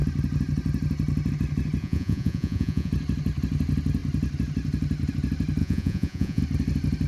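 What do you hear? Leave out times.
Ducati 848's 849 cc L-twin engine idling steadily, with an even, fast, regular beat from the exhaust.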